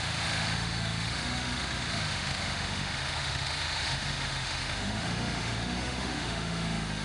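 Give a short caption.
Komatsu D20A bulldozer's diesel engine running steadily at close range.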